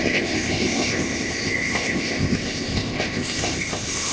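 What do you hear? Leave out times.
Multi-car diesel railcar train, including a KiHa 54, running past close by and on down the line.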